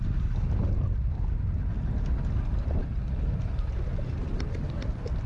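Wind buffeting the microphone as a steady low rumble, over the sound of boat engines running on the water.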